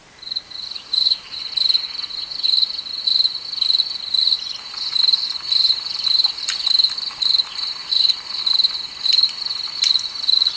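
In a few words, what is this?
cricket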